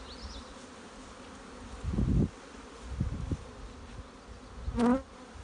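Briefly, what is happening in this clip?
Honeybees buzzing around open hives, a steady hum.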